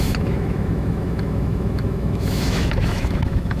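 Steady low rumble of engine and road noise inside a car's cabin while driving in traffic, with a few light clicks.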